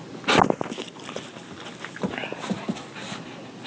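Dog moving about and panting faintly, with one short, sharp sound about half a second in.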